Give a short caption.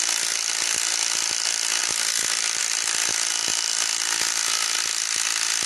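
Kobalt compact cordless impact wrench hammering steadily without a break, its rapid impacts driving a long lag screw into a wooden log.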